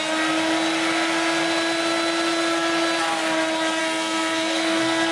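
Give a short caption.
Electric router mounted upside down in a stand, running with a steady high whine while a wooden panelling strip is fed past the cutter along its fence. Its pitch sags briefly a couple of times as the bit takes wood.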